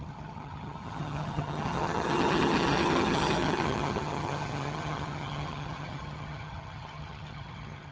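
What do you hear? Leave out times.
SEPTA Route 101 Kawasaki light rail trolley approaching, passing close by and running away on the rails.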